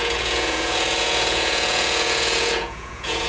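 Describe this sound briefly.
Spindle gouge cutting into a dry, hard chokecherry blank spinning on a wood lathe: a steady scraping hiss over the lathe's hum.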